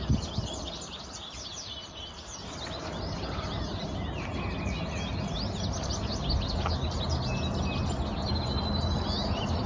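A flock of small finches, which the speaker takes for yellow finches, chattering: many faint, high, quick chirps overlapping without a break, with a few longer thin whistles mixed in.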